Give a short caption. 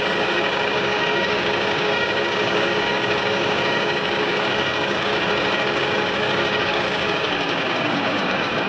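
Metal lathe running under a boring cut, a boring bar cutting inside the bore of a part in the chuck. It gives a steady machine whine with several constant tones over a cutting hiss.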